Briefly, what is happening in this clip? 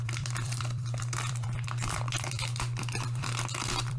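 Foil wrapper of a trading card booster pack crinkling and tearing as it is opened by hand, in irregular crackly rustles, over a steady low hum.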